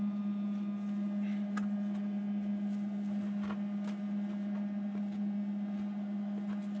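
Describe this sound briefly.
A steady hum runs throughout, with scattered clicks.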